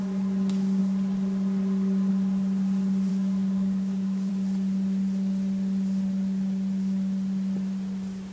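Kyotaku, the Japanese zen bamboo end-blown flute, sounding one long low note that holds for about eight seconds and then fades. A faint click comes about half a second in.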